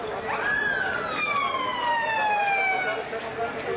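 Emergency vehicle siren wailing. Its pitch rises quickly and then falls slowly over about two and a half seconds.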